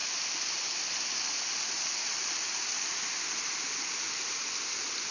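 A waterfall cascading in several strands over a steep rock face into a pool, making a steady, even rush of falling water.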